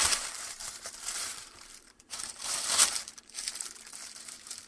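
Thin plastic wrapper crinkling as it is handled and pulled open. It is loudest at the start, with a sharp crackle about three seconds in.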